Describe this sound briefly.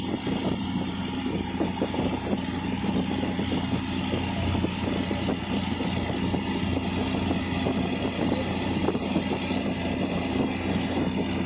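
Boat engine running steadily with a low, even hum, under a continuous rushing noise.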